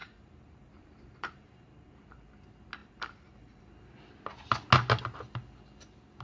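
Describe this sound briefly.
Plastic toy food handled on a plastic cutting board: a few light taps and clicks.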